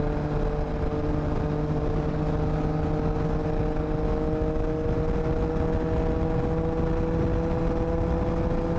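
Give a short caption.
Yamaha MT-09's inline-three engine running at highway cruising speed.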